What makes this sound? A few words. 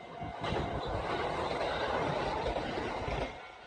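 train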